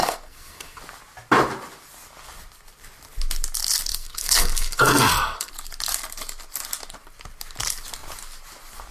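Panini Contenders football card packaging being torn open and crinkled: several separate rips and rustles, the longest and loudest about halfway through.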